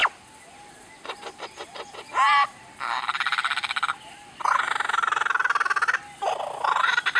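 Lyrebird singing a run of mimicked sounds: a quick series of clicks and a brief warble, then long buzzy rattling trills that start and stop with short pauses between them.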